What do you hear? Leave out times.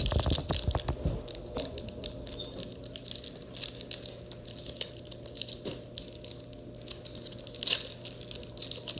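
Foil booster-pack wrapper crinkling and tearing as it is opened by hand, in many small crackles.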